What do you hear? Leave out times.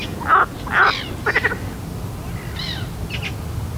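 Frogs croaking and birds calling around the lake: repeated short, pulsed croaks and higher chirps over a steady low rumble of background noise.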